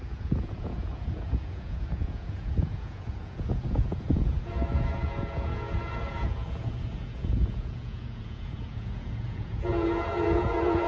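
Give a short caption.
Diesel freight locomotive's air horn sounding the grade-crossing signal: long, long, short, long.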